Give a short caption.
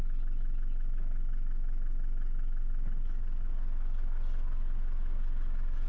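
Car running, heard from inside the cabin: a steady low rumble of engine and road noise.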